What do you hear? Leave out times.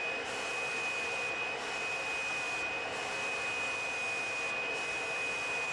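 Fuji Semi-PRO 2 HVLP turbine running, a steady high whine over a rush of air, while the spray gun sprays paint.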